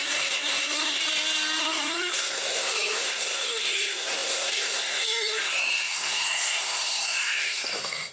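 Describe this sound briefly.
Handheld electric trim router running and cutting a mortise into a wooden board, its motor pitch dipping and recovering as the bit bites into the wood.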